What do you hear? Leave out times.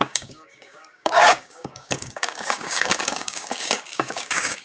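Trading-card pack wrappers being torn open and crinkled by hand, in three main bursts of tearing and rustling with small clicks and handling noises between.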